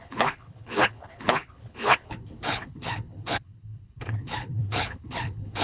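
Rhythmic scraping strokes, about two a second, with a short pause about three and a half seconds in.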